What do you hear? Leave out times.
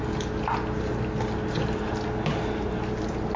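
Wooden spoon stirring and mashing a wet mix of roasted brinjal, shallots and coconut milk in a bowl.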